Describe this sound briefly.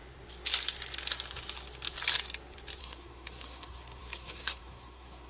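Clear plastic bag of metal eye pins crinkling and crackling in irregular bursts as it is handled and pins are drawn out.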